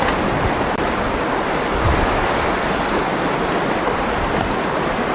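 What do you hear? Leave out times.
Fast river water rushing over a shallow, rocky riffle: a steady rush.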